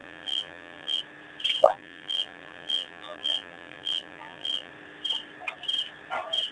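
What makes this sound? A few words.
cricket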